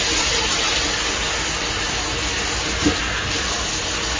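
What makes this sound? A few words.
water tap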